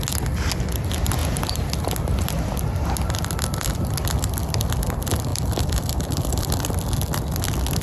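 Small birch-bark and twig fire crackling, with scattered sharp pops, three of them louder, over a steady low rumble of wind on the microphone.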